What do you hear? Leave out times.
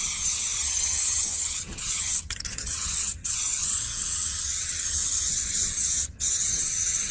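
Aerosol spray paint can hissing in long continuous strokes.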